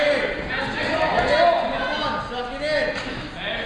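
Several people's voices calling out and talking over one another in a gymnasium hall, shouts from coaches and spectators.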